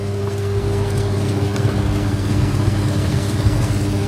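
Jumbo prawns and crab sticks sizzling in a frying pan as they are stirred, over a steady low hum. A sharp click of the utensil on the pan near the end.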